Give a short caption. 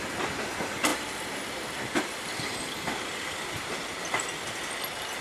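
Carriages of an ED4M electric train rolling slowly on shunting moves, wheels clacking irregularly over rail joints.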